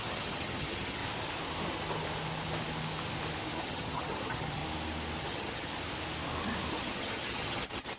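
A common marmoset giving a fast, very high-pitched twittering call: about a dozen short chirps in a second and a half, near the end, over faint background hiss.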